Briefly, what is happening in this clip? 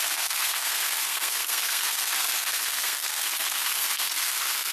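Steady rain falling, with scattered drops ticking through it.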